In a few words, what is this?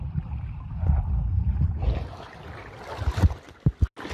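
water splashing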